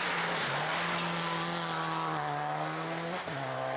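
Rally car engine pulling hard on a gravel stage, its pitch climbing slowly and then dropping sharply about three and a half seconds in as it shifts up, over a steady hiss of gravel under the tyres.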